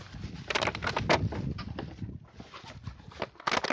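Irregular close rustling and crackling with many sharp clicks, from someone moving through dry reeds and grass in shallow water. It gets louder about a second in.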